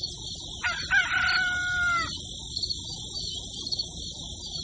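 A rooster crowing once, a single call held for about a second and a half that starts about a second in, over a steady high buzz.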